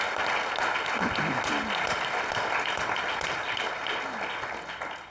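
An audience and panel applauding: many hands clapping at once, with a few loud, sharp claps close to the microphones, dying away about four and a half seconds in.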